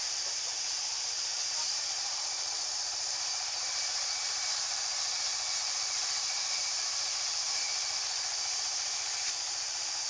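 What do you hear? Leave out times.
Sawmill band saw running steadily while a timber slab is fed through the blade, giving a loud, even, high-pitched hiss.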